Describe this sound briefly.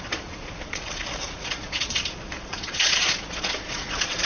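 Small cardboard blind box being opened by hand, its packaging crackling and crinkling in scattered bursts.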